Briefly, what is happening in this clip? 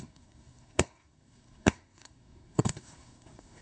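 Gränsfors Bruks forest axe chopping into a log.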